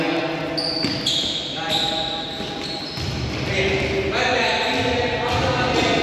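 A basketball dribbled on a gym floor, its bounces thudding from about halfway through, under raised voices calling out during play.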